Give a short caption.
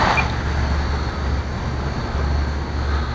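Blade Nano CP S micro RC collective-pitch helicopter hovering a little way off.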